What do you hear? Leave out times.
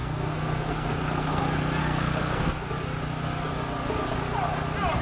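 City street traffic: engines of vans, taxis and cars running and passing close by.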